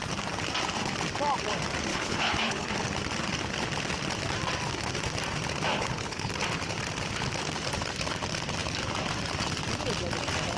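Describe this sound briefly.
Many paintball markers firing across the field at once: a dense, continuous crackle of rapid small pops.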